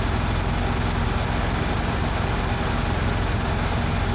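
Steady low mechanical hum with a fine, even rumble, unchanging throughout.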